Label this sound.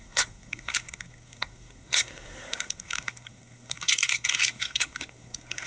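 toy train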